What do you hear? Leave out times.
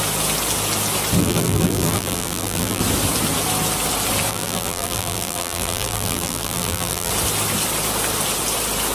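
Steady rain falling.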